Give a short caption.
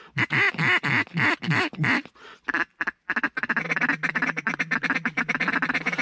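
Duck call blown in long runs of loud quacks and fast strings of short notes, calling to ducks over the marsh.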